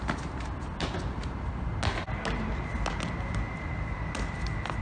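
Shoes striking stone paving as a freerunner takes off and lands, heard as a series of sharp knocks, the loudest about a second in, over a light outdoor rumble. A steady high tone comes in a little after two seconds in.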